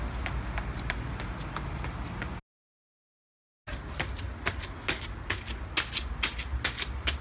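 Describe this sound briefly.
Running shoes striking stone stair steps.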